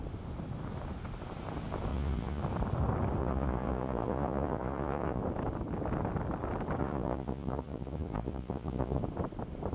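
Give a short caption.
Wind buffeting the microphone over the rush of choppy Lake Michigan surf breaking on a sandy beach.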